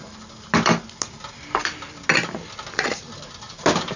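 A metal spoon clinking against the sides of a stainless-steel mug as thick, simmering glaze is stirred, about six sharp clinks at uneven intervals.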